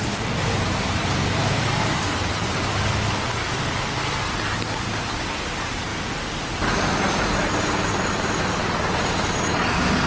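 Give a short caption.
Street traffic on a rain-wet road: cars pass with a hiss of tyres on wet pavement over a steady low engine hum.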